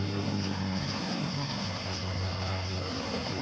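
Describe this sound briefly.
A motorboat engine running at a steady hum.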